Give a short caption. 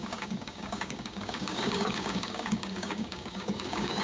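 Frister+Rossmann domestic sewing machine top-stitching a folded denim hem: rapid, even needle strokes over the motor's hum.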